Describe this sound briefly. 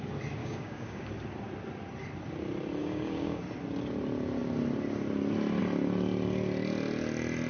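Street traffic: motor vehicles running past.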